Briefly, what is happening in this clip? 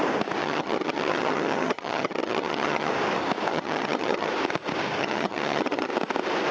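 Fireworks display: a dense, continuous barrage of aerial shell bursts and crackle, with many bangs overlapping and no pause.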